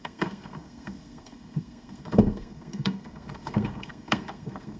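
Heavy red battery cables being handled and tucked against a metal inverter case and battery, giving irregular light clicks and taps with one louder thump about halfway through.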